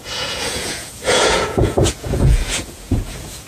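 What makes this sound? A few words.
breathing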